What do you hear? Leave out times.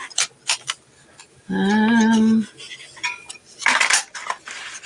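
Scattered clicks, taps and rustles of paper and craft tools being handled on a work table, with a few sharper clicks. Brief voice sounds come in between.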